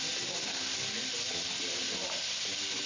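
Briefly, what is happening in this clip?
Pork slices sizzling steadily in a hot frying pan, stirred and turned with tongs.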